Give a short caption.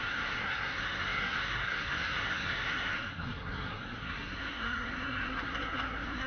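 Lynx Adventure LX 600 ACE snowmobile's four-stroke twin-cylinder engine running as it travels over lake ice, under a steady rushing noise.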